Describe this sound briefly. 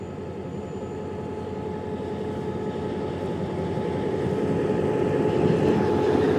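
HŽ 2062 series diesel locomotive hauling a slow freight train over a level crossing.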